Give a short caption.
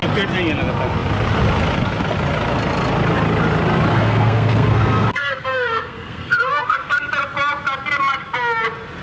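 A procession of motorcycles and scooters riding slowly past, many small engines running together in a dense, steady drone.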